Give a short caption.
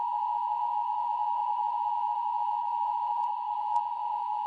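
Emergency Alert System broadcast signal.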